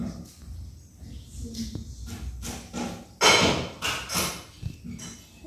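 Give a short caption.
A woman murmuring a prayer under her breath in short, partly whispered phrases.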